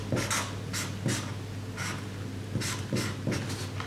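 Pen scratching across a sheet of paper in handwriting: short strokes in quick runs, with a pause of about a second in the middle.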